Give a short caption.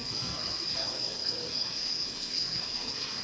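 Indoor pool-hall background: a steady high-pitched whine runs unbroken under a faint, indistinct murmur of people in the hall.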